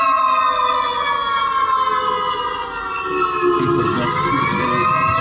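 A siren wailing: its pitch falls slowly for about four seconds, then turns and starts to rise again. A low rumbling noise joins in under it over the second half.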